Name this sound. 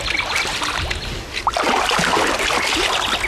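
water splashing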